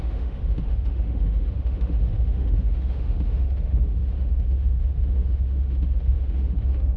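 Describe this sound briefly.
Car cabin noise while driving on a rain-soaked street: a steady low rumble of the car, with the hiss of tyres on wet pavement and rain on the car.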